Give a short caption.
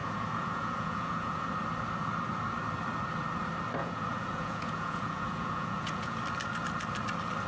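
A steady mechanical hum over milk heating in a stainless steel pot.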